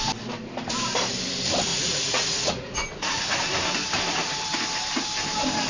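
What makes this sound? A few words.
hiss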